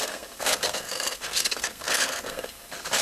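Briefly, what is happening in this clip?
Irregular scraping and rubbing with scattered light knocks, from things being handled.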